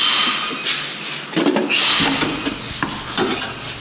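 Gloved hands rubbing and scraping on the old driveshaft as they flex its universal joint, with a few sharp clicks, about a second in and twice near the end. The joint is being checked for notchiness.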